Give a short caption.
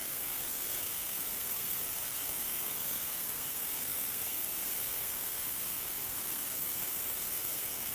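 Tenya CUT50 air plasma cutter cutting through 12 mm steel plate: the plasma arc and its compressed-air jet give a steady, even hiss that holds unchanged throughout.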